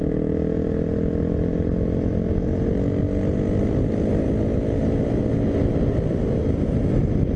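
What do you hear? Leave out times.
Suzuki DR-Z250's single-cylinder four-stroke engine running at road speed, heard under heavy wind rumble.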